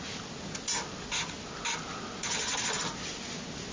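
Felt-tip marker drawing on paper: a few short strokes about half a second to a second apart, then a longer, rapidly repeating scratchy stroke a little past the middle.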